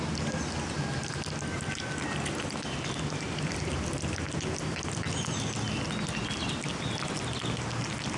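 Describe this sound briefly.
Kittens chewing and smacking wet cat food from a plastic tub: many small scattered clicks over a steady low background rumble.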